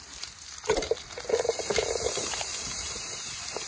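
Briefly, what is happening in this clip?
Butter sizzling in an aluminium camp-stove pan with a fine crackle.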